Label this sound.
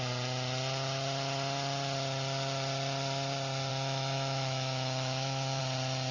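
chainsaw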